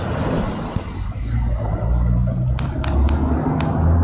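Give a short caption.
Street traffic going by: a low rumble that swells and fades as vehicles pass.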